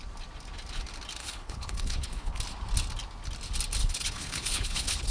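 Close, irregular crackling and clicking of a person eating a burrito, chewing and handling it, over a steady low rumble.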